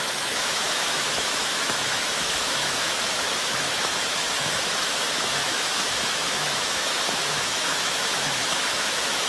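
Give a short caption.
Water pouring over a low concrete spillway: a steady, even rush.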